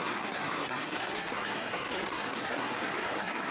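A large professional fireworks display, with many shells bursting at once in a dense, continuous crackle.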